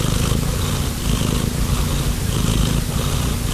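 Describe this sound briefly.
Domestic tabby-and-white cat purring close to the microphone: a continuous low rumble with a regular pulse.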